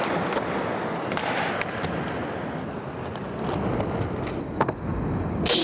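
Skateboard wheels rolling on a hard surface, with one sharp board clack about four and a half seconds in.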